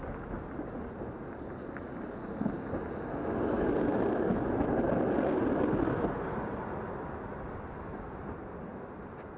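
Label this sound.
traffic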